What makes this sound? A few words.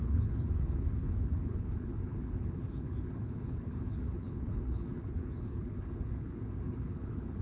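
car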